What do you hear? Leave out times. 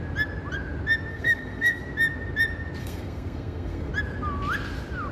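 Caged Indian ringneck parakeet making soft whistles and chirps.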